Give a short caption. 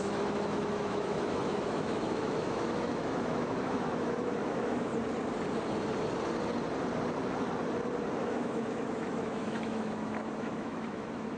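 Shacman heavy tractor unit with a Weichai WP13 diesel engine pulling away.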